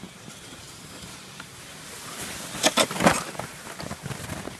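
Snow crunching and swishing under a child's ski sled as it passes close by, loudest in a few quick strikes around three seconds in.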